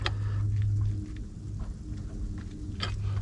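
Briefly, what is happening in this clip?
Wrenches on a metal gas-line flare fitting being tightened.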